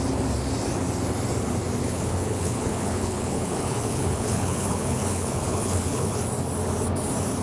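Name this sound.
spray gun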